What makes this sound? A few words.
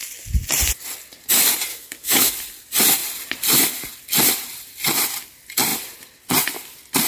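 hoe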